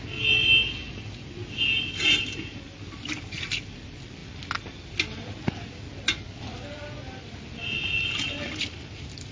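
A cow being milked by hand: short, irregular spurts of milk hitting a steel bucket, some with a brief high metallic ring.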